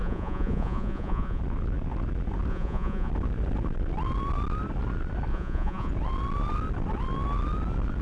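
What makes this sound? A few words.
siren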